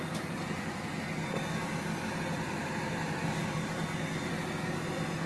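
Vehicle engine idling: a steady low hum with no change in speed.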